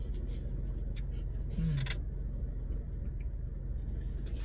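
Steady low rumble of a parked car running, heard inside its cabin. About two seconds in, a short slurp of consommé from a cup comes with a brief low 'mm'.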